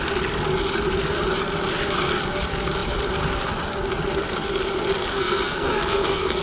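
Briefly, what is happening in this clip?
Bicycle tyres rolling steadily over a packed gravel trail, a continuous rumble with a steady low hum, mixed with wind on the microphone.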